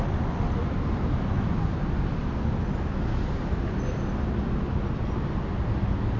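City street ambience: a steady rumble of road traffic from the cars on the street beside the sidewalk.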